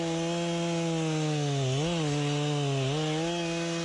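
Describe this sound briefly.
Stihl two-stroke chainsaw cutting into the trunk of a standing tree.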